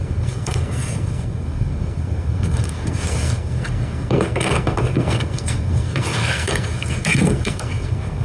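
Strips of 3/8-inch double-sided score tape being applied to cardstock by hand: rubbing and rustling of paper and tape, with a few sharp taps, the loudest late on.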